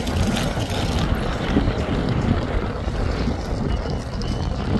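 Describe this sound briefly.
Large motor yacht's engines and churning wake making a low, steady rumble.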